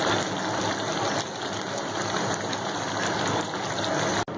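Spinach and chicken curry sizzling in a pan as it is stirred with a wooden spatula: a steady hiss with a few faint scrapes, which breaks off for an instant near the end.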